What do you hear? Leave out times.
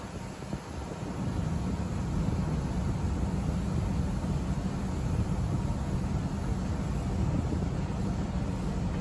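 Steady low rumble and hum from a Tokyu train standing at an underground platform with its doors open, its idling auxiliary and air-conditioning equipment running.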